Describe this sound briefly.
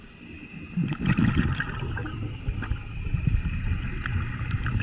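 A scuba diver's breathing through a regulator, heard underwater.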